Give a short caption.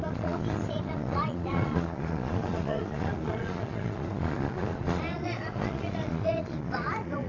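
Vintage electric tram running along its track, a steady low rumble with people's voices talking over it.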